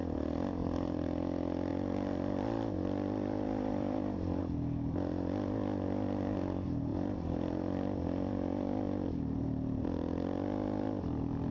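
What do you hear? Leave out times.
Sport quad (ATV) engine running under way, its revs rising and falling repeatedly as the throttle is opened and closed.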